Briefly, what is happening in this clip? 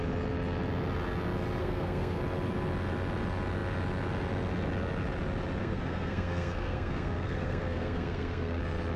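Yamaha R3's parallel-twin engine pulling steadily at highway speed, its note slowly rising and falling.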